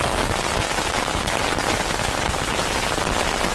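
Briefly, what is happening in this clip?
Steady rain falling, with many separate drop hits close by.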